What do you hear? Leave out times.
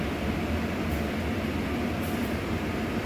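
Taipei Metro C301 electric train, a set with refitted propulsion equipment, running along the platform: a steady rumble of wheels and running gear with a steady low hum and scattered faint high clicks.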